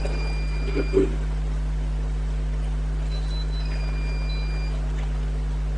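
Steady low electrical hum on the sound system, with a faint high whistling tone twice, each held about a second, and a couple of soft knocks about a second in.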